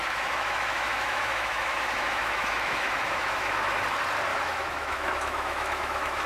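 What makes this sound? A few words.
tractor engine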